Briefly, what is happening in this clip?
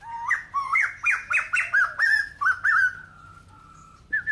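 White-crested laughingthrush singing.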